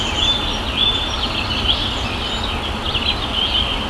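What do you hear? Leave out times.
Background birdsong: several small birds chirping and trilling steadily without a break, over a faint low rumble of ambient noise.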